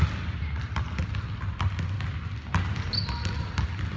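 Basketball dribbled on a hardwood gym floor: repeated irregular thuds, with a couple of short sneaker squeaks about three seconds in, echoing in a large gym.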